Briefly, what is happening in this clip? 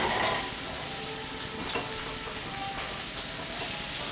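Food sizzling steadily in a sauté pan on the stove as it is stirred.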